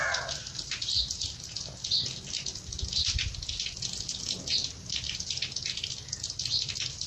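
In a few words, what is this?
rooster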